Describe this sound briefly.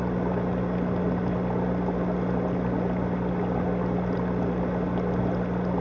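Aquarium pump humming steadily, with a constant low drone and a haze of moving water over it.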